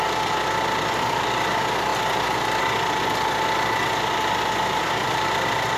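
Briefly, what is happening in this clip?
Massey Ferguson 3095D tractor's diesel engine running steadily under load while pulling a four-bottom plough through the soil.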